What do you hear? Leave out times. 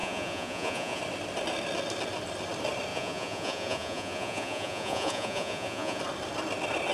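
Steady background hiss and rumble with scattered faint clicks.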